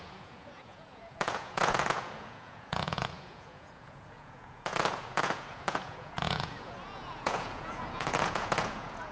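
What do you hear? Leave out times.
Professional fireworks display: volleys of sharp aerial bursts and bangs in quick clusters.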